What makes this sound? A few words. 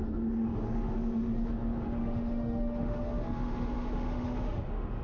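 car engine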